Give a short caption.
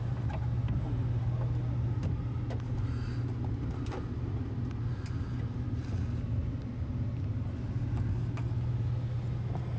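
Gas furnace running: a steady, unchanging low motor hum with an even rush of air over it.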